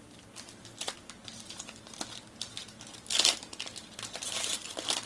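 Foil trading-card pack wrapper being torn open and crinkled by hand: scattered crackles, a loud rip a little past halfway, then a run of dense crinkling near the end.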